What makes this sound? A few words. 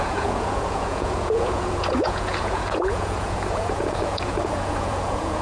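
ambience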